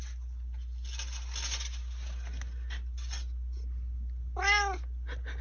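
A Siamese cat meows once, short and arching up and down in pitch, near the end, after some light rustling.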